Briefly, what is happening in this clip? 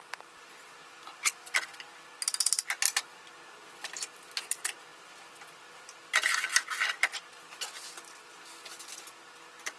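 Workshop handling sounds: clicks and knocks of clamps and wooden pieces being set in place, with several short runs of an electric drill driving screws into a wooden leg frame.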